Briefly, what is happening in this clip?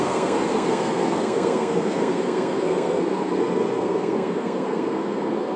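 New York City Subway R62A train pulling out of an underground station and accelerating away.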